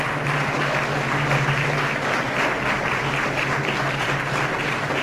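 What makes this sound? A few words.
crowd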